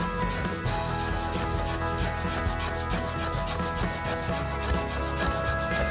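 Fire plough: a stick rubbed rapidly back and forth along a groove in a board of seasoned pigeon wood (Trema orientalis), a steady scraping rub in an even rhythm of about five strokes a second. The friction is working up hot wood dust toward an ember.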